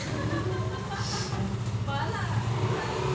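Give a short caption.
Motor scooter engine running, a steady low hum, with people talking in the background.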